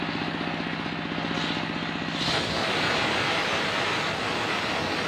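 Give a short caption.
Circular sawmill blade, driven by a stationary engine, ripping a coconut palm log with a loud grinding hiss.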